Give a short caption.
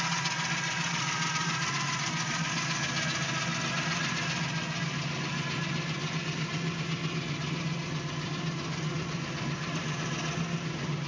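1967 Camaro SS's 350 small-block V8 idling steadily.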